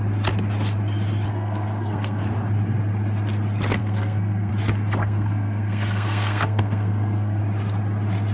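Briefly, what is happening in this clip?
Plastic VHS clamshell case being handled and opened, with scattered clicks and taps.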